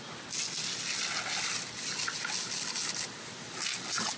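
Water spraying from a garden hose and splashing as a German Shepherd bites at the jet. The rush of spray starts about half a second in, with a few short splashy bursts near the end.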